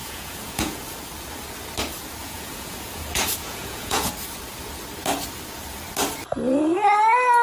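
Six sharp taps or knocks, roughly a second apart. Near the end comes a cat's long drawn-out meow that rises and then falls in pitch.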